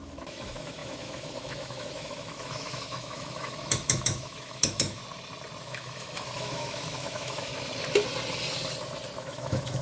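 Pots of food cooking on an electric hob, a steady sizzling hiss, with a few sharp clinks about halfway through and one more near the end.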